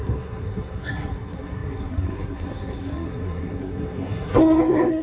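Diesel locomotive engine running with a steady low rumble. Near the end a loud, brief sound of several tones at once cuts in for about half a second, and its lowest tone lingers on more faintly.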